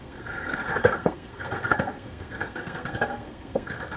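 Scissors cutting through layered fabric along a curved seam, trimming the seam allowance down: about four faint rasping strokes, each with a small click of the blades.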